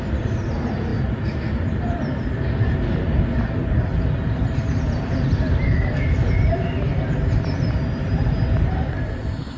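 Steady low rumble of an aircraft flying high overhead, with a few faint bird chirps above it; the rumble fades near the end.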